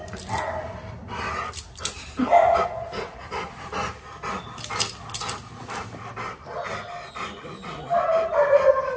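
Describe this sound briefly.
Rottweiler barking and vocalising in a run of drawn-out, pitch-bending calls.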